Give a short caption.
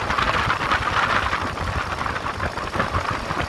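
Motorcycle engine running while riding, mixed with wind rushing past the bike.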